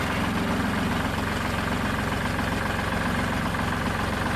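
Tractor engine idling steadily, close by.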